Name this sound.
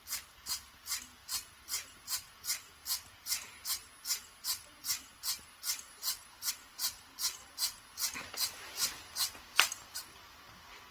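toy motor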